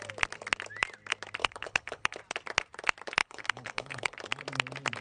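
Small audience clapping: many separate, uneven hand claps.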